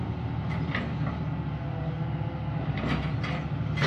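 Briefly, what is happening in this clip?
Hitachi EX301 long-reach excavator running steadily as its hydraulic boom and bucket swing.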